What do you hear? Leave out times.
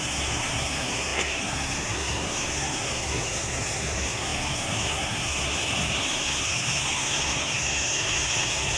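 Fiat 480 tractor's diesel engine running steadily at a constant speed, driving a thresher through its PTO shaft, with an even low rhythmic throb.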